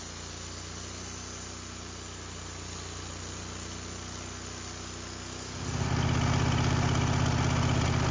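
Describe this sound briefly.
Wood-Mizer LX150 portable bandsaw mill running, its gas engine driving the band blade through a squaring cut along a log.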